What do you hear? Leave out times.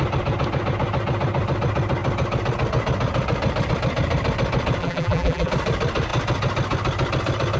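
The small engine of an outrigger fishing boat running steadily at trolling speed, with a fast, even pulse.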